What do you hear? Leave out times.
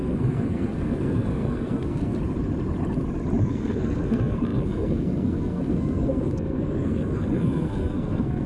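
Bathwater heard from under the surface, as with the ears under water: a steady, muffled low rumble with a few soft bumps.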